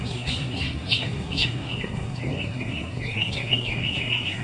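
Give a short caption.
Small songbirds singing.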